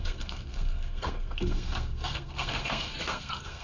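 Foil-wrapped trading-card packs and a cardboard box being handled and stacked on a table: scattered light clicks, taps and rustles.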